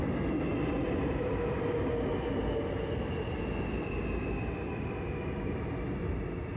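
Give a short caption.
Seoul Subway Line 7 electric train pulling into the station.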